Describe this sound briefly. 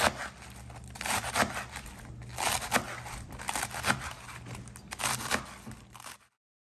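A spoon stirring thick dressing in a ceramic bowl.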